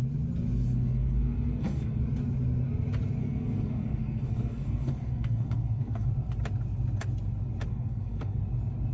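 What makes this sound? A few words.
car engine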